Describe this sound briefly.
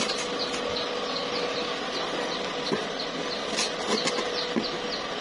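Wire brush scrubbing a fresh weld bead where a thin galvanized square tube meets a steel plate, cleaning off slag.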